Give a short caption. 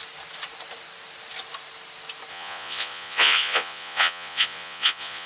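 A few small clicks and knocks of a plastic tub and wet metal parts being handled.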